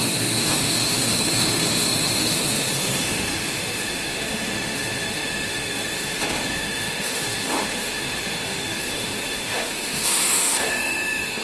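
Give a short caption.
Toilet paper rewinding and gluing-lamination line running, with a steady machine hum and several high steady tones.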